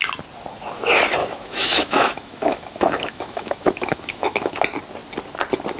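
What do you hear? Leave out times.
Close-miked biting and chewing of frozen strawberry chaltteok ice, rice cake wrapped around ice cream, in dense, irregular crisp clicks.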